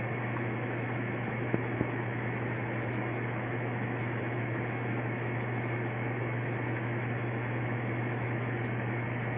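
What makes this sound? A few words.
background noise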